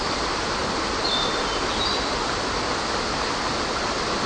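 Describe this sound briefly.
Steady rushing of a flowing river.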